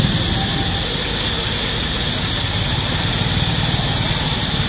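Steady outdoor background noise with no distinct event: a constant high-pitched drone over a low, even rumble.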